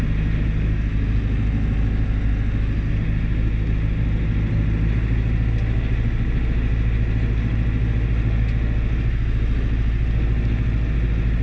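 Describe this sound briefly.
Deutz DX 4.70 tractor's air-cooled diesel engine running steadily, heard from inside the cab.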